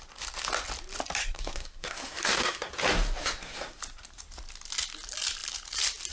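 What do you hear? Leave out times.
Foil trading-card packs and their hobby box being opened by hand: irregular crinkling and tearing of the wrappers.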